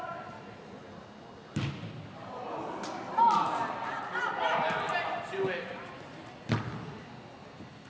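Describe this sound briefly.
Indoor soccer match in a large echoing hall: a ball kicked and thudding a few times, sharp impacts standing out, with players and spectators shouting in between.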